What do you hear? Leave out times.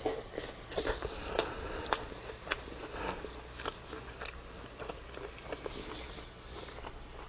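A person biting into and chewing a taco with a baked cheese shell, steak and guacamole: a string of small, irregular mouth clicks and smacks.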